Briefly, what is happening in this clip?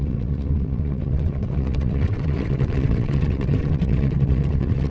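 Cloth wash strips of a tunnel car wash slapping and scrubbing against a car's windows and body, heard from inside the car.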